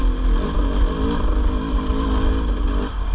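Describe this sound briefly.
Dirt bike engine running and revving up and down as it is ridden along a rough trail, with wind rumbling on the microphone.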